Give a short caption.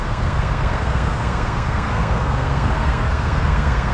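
City road traffic: a steady low rumble of passing vehicles.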